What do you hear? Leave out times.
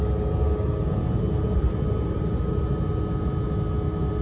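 Embraer E175's twin GE CF34 turbofans at full takeoff power, heard inside the cabin beside the wing: a steady roar with several steady whining fan tones.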